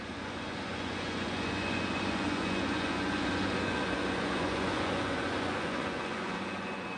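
A diesel train passing: its engine and wheel noise swell to a peak and then fade away.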